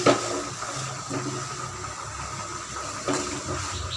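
Steel spoon stirring thick lentil-and-broad-bean kootu in a metal kadai on the stove, with a few light scrapes and knocks against the pan over a steady wet sizzle.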